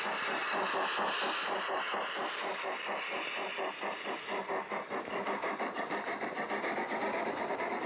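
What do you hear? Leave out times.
Gauge 1 model train running on the layout.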